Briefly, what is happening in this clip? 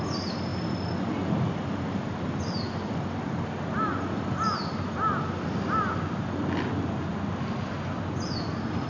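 Outdoor ambience with birds calling.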